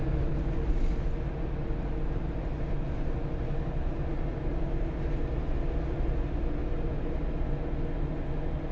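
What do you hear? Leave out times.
Scania L94UB bus's rear-mounted diesel engine running steadily, heard inside the passenger saloon, as the bus drives.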